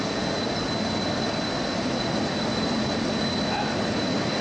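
Stainless steel cut-to-length line running, with stainless sheet feeding through its leveling rolls: a steady machine noise with a thin, steady high whine over it.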